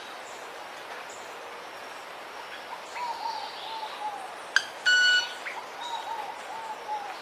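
Male manakin sounding off: a sharp snap about four and a half seconds in, followed at once by a half-second buzzing ring with a clear pitch. Around it, another bird repeats runs of short falling whistled notes over a steady forest hiss.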